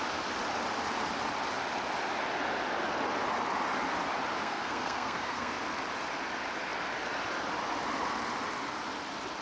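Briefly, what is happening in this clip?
Steady hiss of traffic on a wet road, with a truck engine revving lightly as the Scania fire engine pulls out.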